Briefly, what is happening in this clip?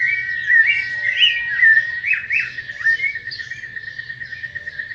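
Birds chirping in quick clusters over a steady high-pitched drone.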